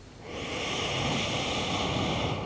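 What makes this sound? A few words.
breathing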